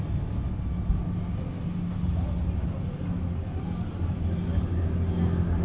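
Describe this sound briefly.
Steady low drone of a motor vehicle engine running, with a few light clicks scattered through it.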